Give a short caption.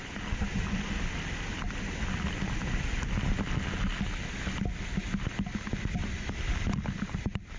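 Waterfall pouring down close by: a dense rush of falling water and spray, with frequent sharp spatters of drops hitting the camera.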